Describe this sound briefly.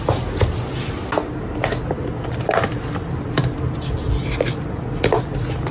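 Takeout bowl with a plastic lid being handled and opened: crinkling with scattered light clicks and taps.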